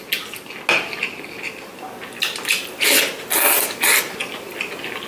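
A person slurping ramen noodles and broth: several short, noisy slurps about three to four seconds in. A metal spoon clicks against the bowl, sharply once about a second in.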